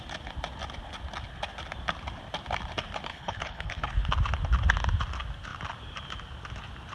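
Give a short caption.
Hooves of a gaited Tennessee Walking/Spotted Saddle Horse gelding being ridden over gravel, a quick even run of clip-clops.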